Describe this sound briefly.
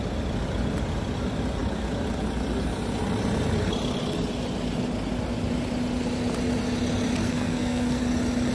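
Motorhome engines running as the vehicles drive slowly past at walking pace, one after another.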